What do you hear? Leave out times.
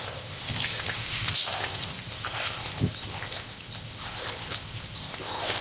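Floodwater lapping and trickling around a makeshift raft being poled along.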